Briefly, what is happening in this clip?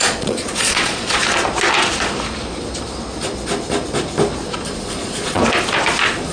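Pencil sketching on paper: irregular short scratchy strokes, some in quick runs.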